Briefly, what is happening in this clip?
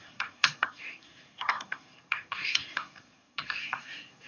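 Typing on a computer keyboard.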